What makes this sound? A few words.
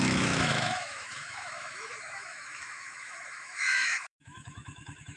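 crow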